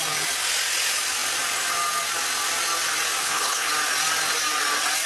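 Electric angle grinder cutting into steel angle iron: a steady whine over a harsh, continuous grinding hiss.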